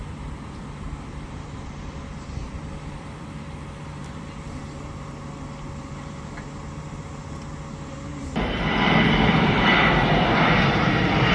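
Electric multiple-unit train standing at a platform with a steady low hum. About eight and a half seconds in, the sound cuts abruptly to a twin-engined jet airliner climbing overhead, its engines much louder with a pitch that falls slowly.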